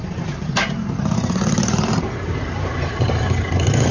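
Truck running, with a steady low engine and road rumble. A sharp sound comes a little under a second in, and a short hiss follows about a second later.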